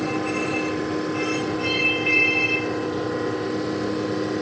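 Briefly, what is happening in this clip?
Automatic car wash running, heard from inside the car: water spray hitting the windows over a steady mechanical hum, with a high-pitched whine coming and going.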